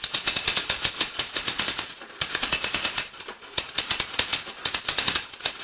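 Rapid, dry clicking and clattering in runs about a second long, with short lulls between.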